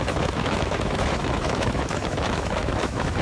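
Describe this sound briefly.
Harley-Davidson Electra Glide V-twin engine running at highway cruising speed, heard from the rider's seat, with heavy wind buffeting on the microphone.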